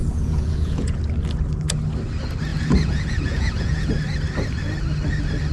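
Boat engine idling with a steady low hum, with a few sharp clicks and a single knock about two and a half seconds in.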